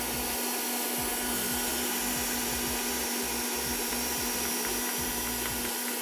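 Electric stand mixer running at speed, its whisk beating eggs and sugar in a steel bowl: a steady motor hum.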